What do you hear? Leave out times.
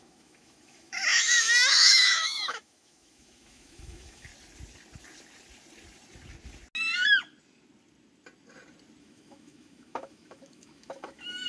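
Water splashing and trickling as dishes are washed by hand in a plastic basin, broken by a few loud, wavering high-pitched cries.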